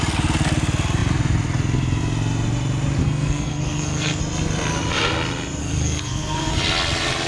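Align T-REX 550E electric radio-controlled helicopter in flight: a steady buzz from its spinning main rotor, with a steady higher whine above it.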